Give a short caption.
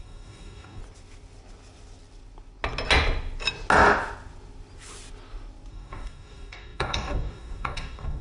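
Steel winding rods knocking and scraping in the winding cone of a garage-door torsion spring as the spring is unwound by hand.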